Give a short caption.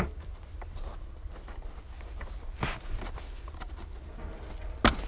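Hard plastic seat trim of a Honda Accord being handled and clipped into place on the seat base: scattered clicks and knocks.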